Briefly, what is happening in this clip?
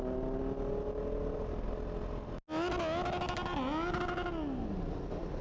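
Motorcycle engine from the rider's seat, its pitch climbing as it accelerates and dipping briefly between rises, over steady wind rush.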